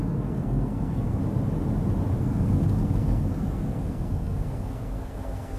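Road and engine noise inside a moving car's cabin: a steady low rumble that grows a little louder midway and eases off toward the end.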